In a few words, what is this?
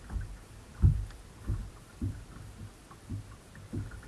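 trolling motor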